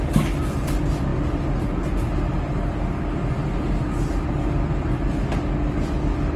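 Steady low rumble and hum of background machinery, with a couple of faint clicks.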